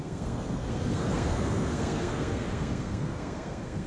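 Sea surf breaking and washing up a pebble beach, with wind buffeting the microphone; a wave swells loudest about a second or two in.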